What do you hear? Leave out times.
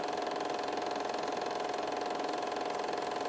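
8mm film projector running steadily: a constant mechanical whir with a steady hum, unchanging throughout.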